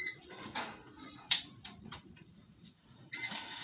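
Receipt printer beeping once as its cables are plugged in, with small clicks of handling. About three seconds in it beeps again and starts printing a receipt, a steady mechanical noise.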